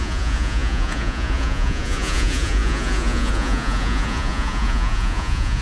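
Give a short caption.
Rainy street ambience.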